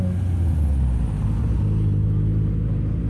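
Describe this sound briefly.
A car driving past close by with a loud, low exhaust note.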